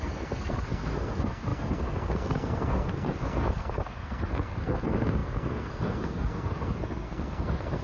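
Gusty wind buffeting the phone's microphone: a heavy, uneven low rumble with crackling throughout.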